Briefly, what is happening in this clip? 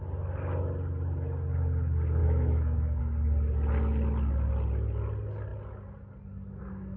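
Supermarine Spitfire's piston aero engine droning as the aircraft flies past.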